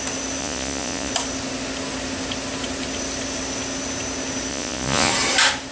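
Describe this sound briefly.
Steady hum of a CNC milling machine in a machine shop, with one constant low tone.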